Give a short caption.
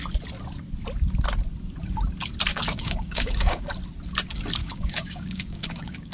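Water sloshing and trickling around a small fishing boat at sea.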